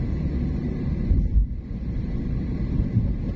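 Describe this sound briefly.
Steady rumble of a car driving on city roads, engine and tyre noise.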